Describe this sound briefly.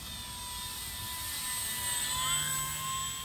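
Electric motor and propeller of an E-flite PT-17 radio-controlled biplane flying past, a thin steady whine that grows louder as it approaches.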